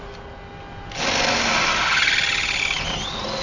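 Cordless drill boring through metal, the motor running under load from about a second in with a high whine that rises in pitch near the end. Drilling like this throws off long swirls of swarf.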